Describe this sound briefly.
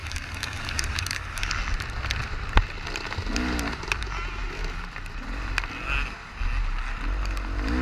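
Honda XR400 air-cooled four-stroke single-cylinder dirt bike engine racing off-road, its pitch rising and falling as the throttle is opened and closed.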